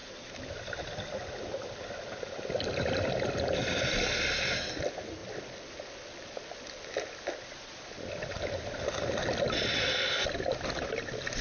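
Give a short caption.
Scuba diver breathing through a regulator underwater.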